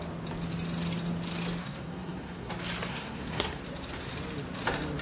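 Motorized bicycle giving a faint steady hum with light rattles and scattered clicks.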